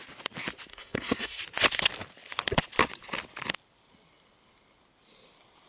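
Dry leaves and twigs rustling and crackling right at the microphone in quick, irregular crackles. About three and a half seconds in it cuts off sharply to a faint, steady outdoor hiss.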